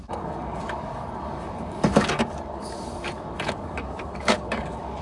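Scattered clicks and knocks of hand tools and plastic trim being worked inside a car's interior. The loudest is a cluster a little under two and a half seconds in, followed by a single sharp click about four and a half seconds in, over a steady background hiss that starts about half a second in.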